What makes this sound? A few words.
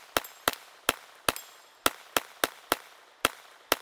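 gatling gun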